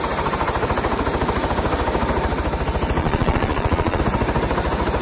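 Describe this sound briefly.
Helicopter on the ground with its main rotor turning, heard close up.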